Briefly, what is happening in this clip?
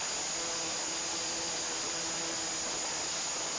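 Loud, steady machine drone.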